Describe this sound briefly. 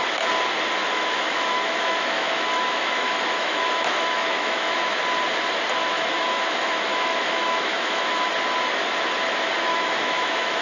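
Steady fan-like hum with two faint steady whining tones, and a handful of short sharp clicks scattered through.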